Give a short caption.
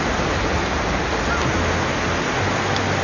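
Fast-flowing muddy floodwater rushing through a street, a steady, even rush of water.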